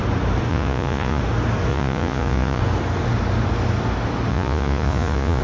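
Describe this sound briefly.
Running noise inside a JR East E233-3000 series commuter train's motor car (MT75 traction motors, Hitachi IGBT-VVVF inverter): a steady low rumble of wheels and running gear on the rails.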